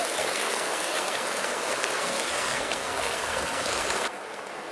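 Fast, shallow river water rushing and splashing around the legs of people wading across it. The water noise drops suddenly to a quieter level about four seconds in.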